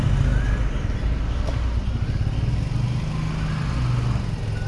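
A motor vehicle's engine running steadily at low speed, a continuous low rumble, with a few short high whistling tones over it.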